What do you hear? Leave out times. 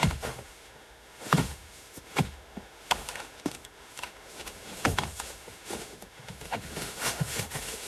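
Irregular knocks, thuds and rustling as a car's interior is searched by hand.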